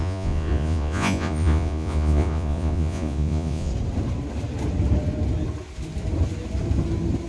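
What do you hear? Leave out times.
Vintage museum tram running on rails with a steady low rumble.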